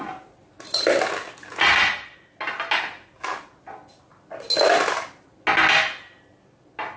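Small glass jars and a plastic cup being handled on a tabletop: a series of clinks and knocks, about one a second, as they are set down and knock together.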